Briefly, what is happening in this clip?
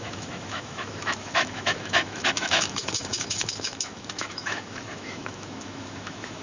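A Shiba Inu dog panting.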